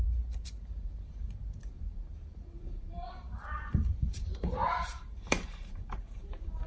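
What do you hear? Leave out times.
A long paper till receipt being handled and rustled.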